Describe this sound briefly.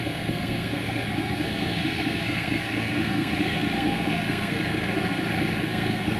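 Diesel locomotive engines idling: a steady, even engine hum with a fine throbbing pulse that does not change.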